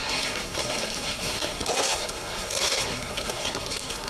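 Gloved hands working at a diesel fuel filter bowl: scattered small clicks and rustles, with two short scraping rustles about two and three seconds in.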